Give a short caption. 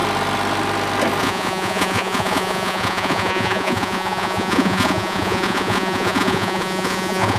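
Lynx LXD-1000T tracked mini skid steer's engine running steadily while the machine drives and turns on its rubber tracks, with a few brief knocks along the way.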